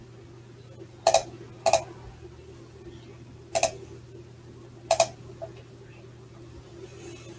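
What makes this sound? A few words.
computer mouse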